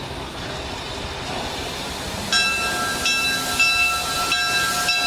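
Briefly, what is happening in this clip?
Steam locomotive hissing steam while its whistle sounds.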